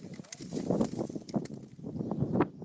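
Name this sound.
voices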